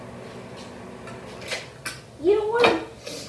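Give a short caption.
A child's voice talking in three short spells, with a few faint clicks in the pause between the first two.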